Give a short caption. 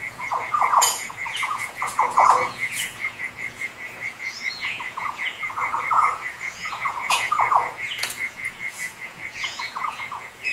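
Natural field recording of several birds calling.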